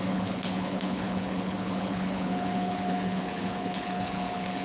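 Steady hum of a commercial kitchen's gas charbroiler and exhaust hood, with a faint steady whine joining about halfway through. A few light clicks from metal tongs setting broccolini on the grill grates.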